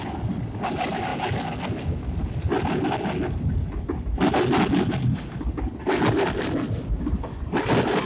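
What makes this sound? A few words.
freight train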